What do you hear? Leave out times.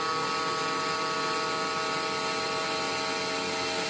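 CNC 6040 router's spindle cutting aluminium: a steady whine made of several held tones over a constant cutting noise.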